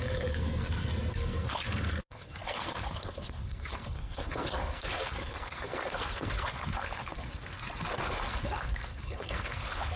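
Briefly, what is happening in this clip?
Shallow water splashing and sloshing.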